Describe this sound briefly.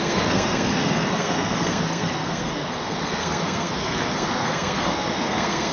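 Sea waves washing in and splashing against a rocky shore in a steady rush.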